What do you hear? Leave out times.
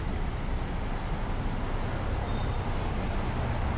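Steady low rumble and hiss of vehicle noise, even throughout, with no horn or sudden event.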